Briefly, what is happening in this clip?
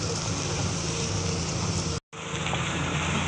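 Vehicle driving slowly over a rough dirt road.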